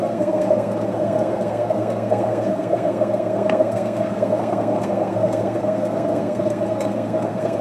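Cory vacuum (siphon) coffee maker bubbling steadily on the burner as it brews. Water boiling in the lower glass chamber keeps vapour pushing up through the coffee in the upper chamber, with a low steady hum beneath.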